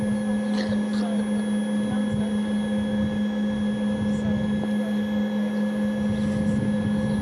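Steady, unchanging hum with a fainter high whine from the machinery serving a parked Dash 8-300 turboprop whose propellers are not turning.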